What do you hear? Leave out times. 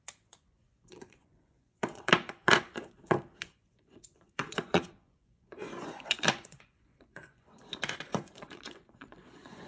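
Lipstick tubes clicking and clacking against each other and the wooden tabletop as they are gathered and lined up in a row.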